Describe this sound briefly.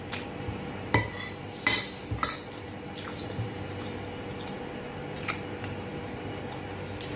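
Metal spoon and fork clinking and scraping against ceramic plates, in irregular clusters of sharp clicks while food is scooped up, over a faint steady hum.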